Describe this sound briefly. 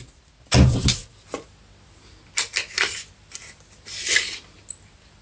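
Hand-handling of a homemade chalk line built from a tape measure.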